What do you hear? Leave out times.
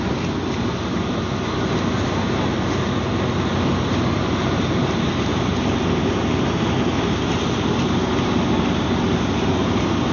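A wooden passenger boat's engine running steadily at speed, with a low hum under the rush of water along the hull and wind on the microphone.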